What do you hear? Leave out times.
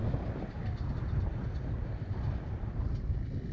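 Dirt bike engine idling close by, a steady rumble mixed with wind buffeting the microphone.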